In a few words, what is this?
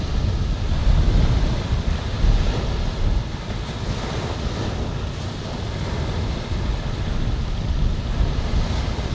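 ocean waves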